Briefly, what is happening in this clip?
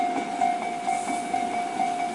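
A level-crossing bell rings in a steady repeating tone while a two-car Tobu 8000-series electric train runs past close by. The train's wheels rumble and clatter on the rails, with a few short high squeals.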